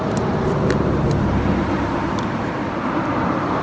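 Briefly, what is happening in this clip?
A passing car.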